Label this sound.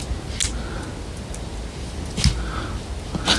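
drill pen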